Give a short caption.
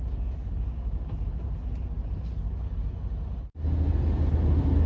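Semi truck driving on the highway: a steady low rumble of engine and road noise.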